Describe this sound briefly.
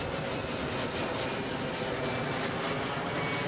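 Airbus A320-200 airliner's twin turbofan engines at takeoff thrust as it lifts off and climbs past overhead. The steady loud jet engine noise carries high whining tones that slowly drop in pitch as it passes.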